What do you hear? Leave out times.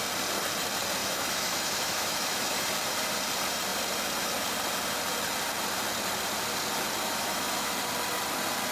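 Heavy dump truck's diesel engine running steadily, heard close up, with no revving or change in pitch.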